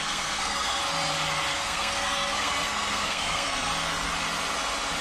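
Handheld electric heat gun blowing steadily, with a faint low hum that comes and goes under the rush of air. It is heating vinyl wrap film to soften it while the film is stretched over a car bumper.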